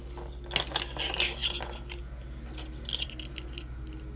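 Small hard plastic construction-toy pieces clicking and clattering as they are handled in the hands. There is a quick flurry of clicks about a second in and a shorter one about three seconds in.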